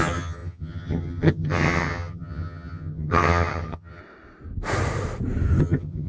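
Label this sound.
breathing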